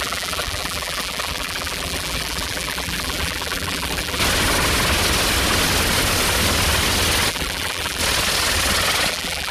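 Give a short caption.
Rotor-tip rocket engines (TAM hydrogen-peroxide tip jets) of an Intora rocket helicopter running in flight. They make a loud, steady, rushing hiss.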